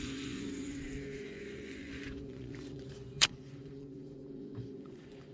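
Baitcasting reel spool whirring as line pays out, its whine falling in pitch and fading over about two seconds, over a steady low hum. A single sharp click comes about three seconds in, with a smaller one near the end.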